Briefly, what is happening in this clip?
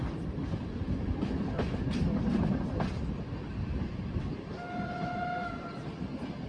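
Passenger train rolling slowly along the track: a steady rumble of the coaches with sharp clicks as the wheels cross rail joints.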